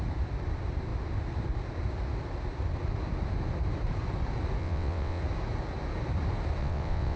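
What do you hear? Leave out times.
Ocean surf breaking and washing in over a shallow beach around a rock, a steady rushing noise with a heavy low rumble of wind buffeting the microphone.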